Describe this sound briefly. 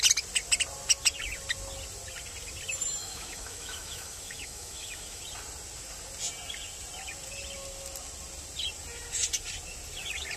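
Budgerigars chirping.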